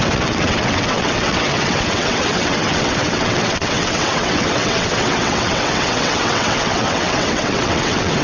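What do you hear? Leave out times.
Écureuil helicopter in flight, heard from on board: a steady, even rush of rotor, engine and wind noise.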